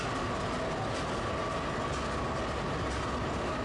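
Amtrak P42DC diesel-electric locomotive with its 16-cylinder GE engine running close by: a loud, steady drone with a low rumble and a constant hum.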